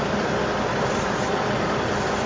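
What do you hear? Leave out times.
Steady mechanical drone with a low hum from a large container ship's engines and machinery as the ship passes close by, with a few faint hissing puffs over it.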